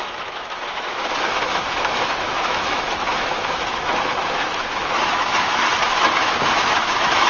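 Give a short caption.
Heavy storm rain beating steadily on a van's roof and windscreen, heard from inside the van.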